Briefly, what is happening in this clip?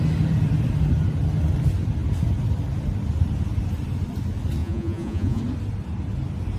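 A steady low background rumble, with a few faint ticks.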